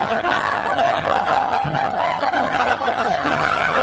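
Audience, many of them children, laughing and shouting together, with clapping, after a joke and a call for applause.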